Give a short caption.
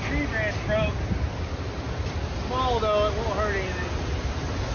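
Hurricane wind blowing hard on the microphone in gusts.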